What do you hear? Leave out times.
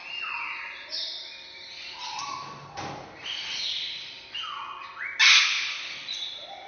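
African grey parrot calling.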